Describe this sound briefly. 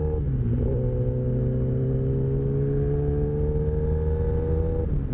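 1000cc inline-four superbike engine under way.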